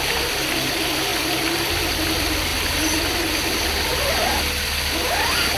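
Water from a small waterfall running steadily over rock, with the electric motor of an RC rock crawler whining underneath; the whine rises in pitch twice in the second half as the truck works up the rock face.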